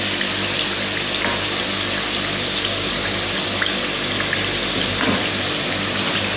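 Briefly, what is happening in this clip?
Balushahi rounds deep-frying in hot oil in a black pan, the oil sizzling and bubbling steadily. A few sharp light clicks come from the metal spoon used to turn them.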